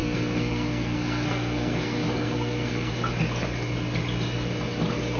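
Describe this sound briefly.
Steady low hum of running aquarium equipment, with faint scattered water ticks and drips.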